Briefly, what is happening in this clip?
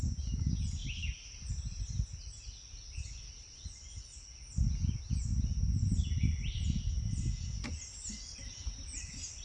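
Riverside ambience: many birds chirping over a steady, high insect drone.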